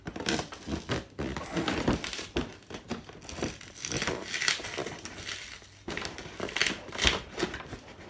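Cardboard toy box with a clear plastic window being opened by hand: irregular crinkling and tearing of the packaging, coming in bursts and dying away near the end.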